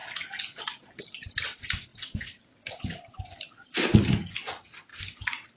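Eating by hand: fingers squishing and mixing rice on a banana leaf, and wet chewing and lip-smacking in short, scattered clicks, with a louder mouthful just after four seconds in.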